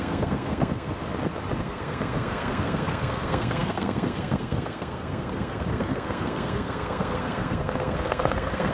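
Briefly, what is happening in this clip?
Scooter engines running steadily at cruising speed, heard from on board a Vespa in a group ride.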